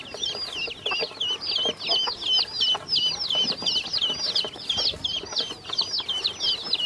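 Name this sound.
chicks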